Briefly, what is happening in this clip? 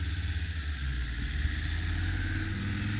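Land Rover Defender engine revving as it drives through deep snow, its pitch rising and falling with the throttle.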